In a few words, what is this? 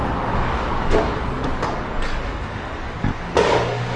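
footsteps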